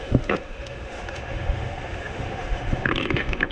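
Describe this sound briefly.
Underwater sound in a swimming pool.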